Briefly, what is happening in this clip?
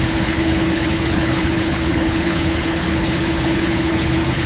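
Steady cabin noise inside a Boeing 787 Dreamliner taxiing on the ground, engines at idle, with a steady humming tone over a low rumble and hiss.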